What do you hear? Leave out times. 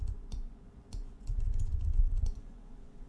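Clicking at a computer desk while a brush is worked over a Photoshop layer mask.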